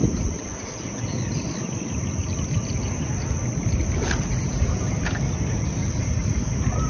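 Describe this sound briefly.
A steady, high-pitched insect chorus, like crickets, over a low wind rumble on the microphone, with a few faint clicks.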